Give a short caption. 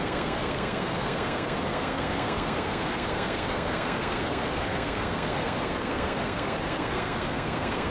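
Steady, even hiss of background noise with no distinct events, the recording's noise floor and open-air ambience, with a faint high steady whine.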